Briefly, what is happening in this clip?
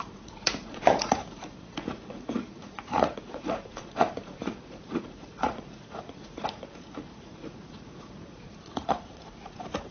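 Wet chalk being bitten and chewed close to the microphone: sharp crunches as pieces are bitten off, with crumbly chewing crunches between them.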